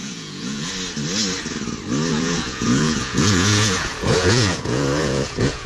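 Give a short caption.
Yamaha YZ250 two-stroke dirt bike engine revving hard.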